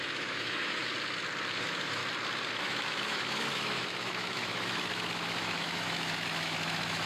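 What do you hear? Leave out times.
Radial aircraft engine of a modified pulling tractor running flat out under load as it drags the weight sled: a loud, steady drone whose low pitch wavers through the run.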